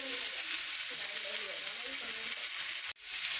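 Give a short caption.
A looped background track.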